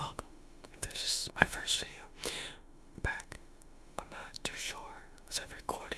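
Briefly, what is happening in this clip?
A person whispering softly, with short pauses between phrases.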